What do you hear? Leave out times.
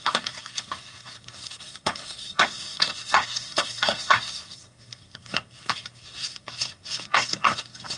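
Bristle brush scrubbing dust off the slatted plastic grille of a space heater's housing.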